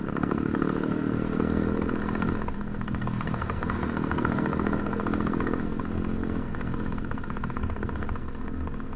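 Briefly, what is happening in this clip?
Motorcycle engine under way on the road.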